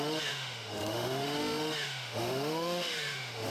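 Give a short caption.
Maruyama MB2003 brushcutter engine head revved by hand in a run of quick blips, its pitch rising and falling.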